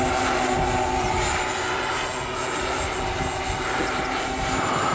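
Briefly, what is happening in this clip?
Electric motors and propellers of a large RC scale Staaken R70 biplane bomber in flight, a steady whine made of several held tones.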